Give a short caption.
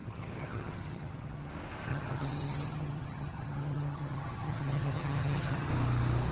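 Motorbikes and cars passing on a wet road, engines running and tyres hissing on the wet asphalt.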